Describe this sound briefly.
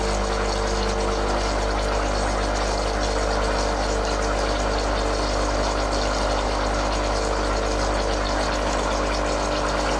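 Lelit PL81T espresso machine's pump running steadily as water flows through the group head into a thermofilter during a brew-temperature test. It is a constant hum with water rushing, starting at once and holding level.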